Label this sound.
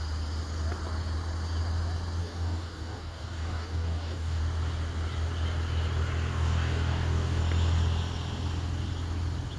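vehicle engine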